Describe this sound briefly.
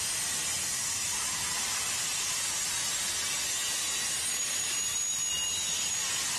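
Steel wheels of a double-stack intermodal freight train rolling past on a curve: a loud, steady, high-pitched hiss and grind of wheels on rail, with thin squealing tones that come and go.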